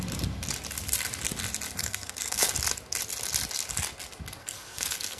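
Small clear plastic wrapper crinkling and crackling in fingers as it is handled and pulled open, in irregular bursts with the loudest crackle in the middle.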